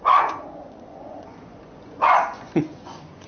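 A dog giving two short barks about two seconds apart.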